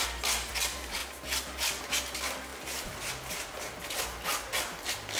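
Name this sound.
sandpaper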